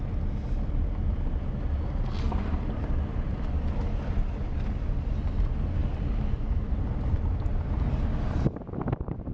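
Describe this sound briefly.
Loud, steady wind noise and road rumble from inside a moving car.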